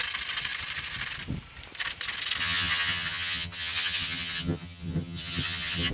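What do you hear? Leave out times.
Hand sanding body filler on a car's rear wheel arch with 150-grit sandpaper.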